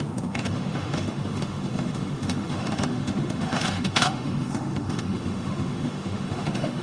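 Plastic food packets crinkling and tearing as they are opened by hand, with a few sharp crackles, the loudest about three and a half seconds in, over a steady low hum.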